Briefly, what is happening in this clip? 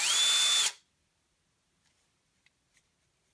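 Sharp metal-on-metal hammer strikes with a ringing tone, knocking apart a DeWalt DW402 angle grinder's stator housing, in quick clusters of four or five blows.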